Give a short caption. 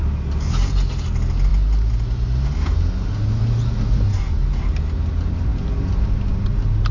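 Car engine and road noise heard from inside a moving car: a steady low hum whose engine pitch rises and falls a few times as the car changes speed.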